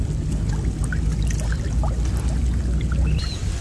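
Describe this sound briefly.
Water sloshing and dripping around a person wading chest-deep and lifting a gill net.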